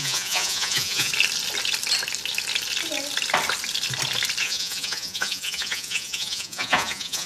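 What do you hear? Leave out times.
Spring rolls sizzling and crackling in shallow oil in a stainless steel skillet, with a few sharp clicks of metal tongs as the rolls are lifted out. The sizzle thins out as the pan empties.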